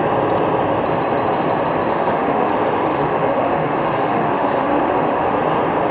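Steady road and engine noise inside a moving car, as picked up by a dashcam's built-in microphone. A faint, quick run of high-pitched pips comes about half a second in, and two more single pips follow a few seconds later.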